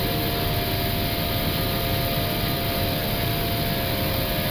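Airbus A320 flight deck noise in the initial climb: a steady rush of airflow and engine noise at climb thrust, with a few faint steady tones underneath.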